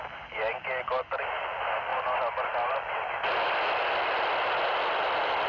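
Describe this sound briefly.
Handheld FM transceiver's speaker hissing loudly with the noisy satellite downlink.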